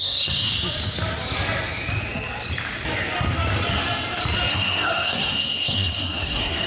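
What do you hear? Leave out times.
Indoor basketball game: a ball bouncing on a hardwood court amid the chatter of players and spectators, echoing in a large hall, with a few short high squeaks.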